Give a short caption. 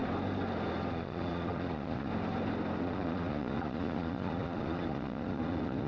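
1997 Lexus LX450's 4.5-litre straight-six running steadily at a slow crawl through shallow river water over rock. A few sharp knocks come through along the way.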